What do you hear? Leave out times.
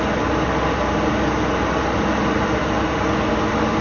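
Inside the cabin of a Scania N250UD double-decker bus: the five-cylinder diesel engine and road noise run steadily.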